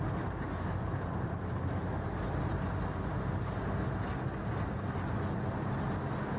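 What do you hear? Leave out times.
Sugarcane truck's engine running steadily with loud road and rattle noise, heard from inside the cab.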